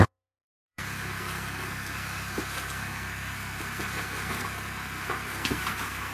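A vehicle engine running cuts off abruptly at an edit. After a moment of dead silence comes a steady low hum with faint hiss and a few small taps and knocks.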